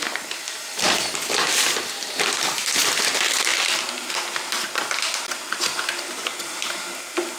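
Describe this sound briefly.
Thin plastic bag crinkling and rustling as hands untwist its wire tie and open it.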